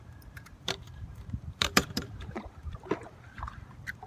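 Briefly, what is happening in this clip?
Scattered sharp clicks and knocks from a fishing rod, reel and landing-net pole being handled while playing a hooked fish.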